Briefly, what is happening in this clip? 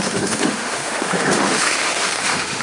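Rowing boat moving on the water.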